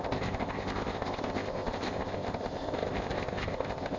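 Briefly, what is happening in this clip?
Steady wind rushing over a bike-mounted GoPro's microphone while riding a road bike, with the rolling noise of the bike underneath. It is loud and unbroken throughout.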